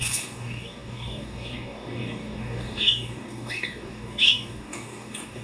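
Cockatiels giving short chirps and calls, the two loudest about two and a half and four seconds in, with fainter chirps between.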